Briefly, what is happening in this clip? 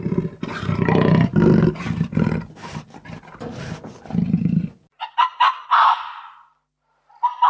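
A series of animal calls.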